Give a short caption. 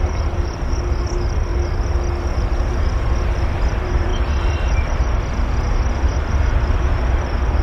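Steady high trilling of insects in the grass, over a low rumble from an approaching diesel freight train coming down the grade.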